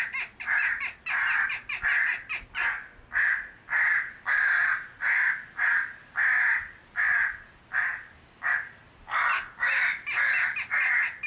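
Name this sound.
crow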